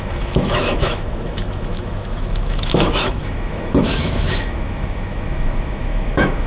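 Chinese cleaver cutting a crispy deep-fried beancurd-skin pork roll (lor bak) on a bamboo cutting board: several separate cuts, each crunching through the crisp, dry skin and ending in a knock of the blade on the board, the sharpest about three and a half seconds in.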